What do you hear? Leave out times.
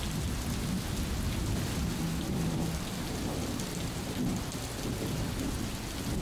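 Storm wind buffeting the microphone.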